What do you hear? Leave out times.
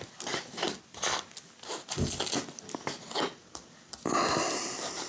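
Fortune-telling cards being drawn from decks and laid on a table: irregular soft taps and clicks.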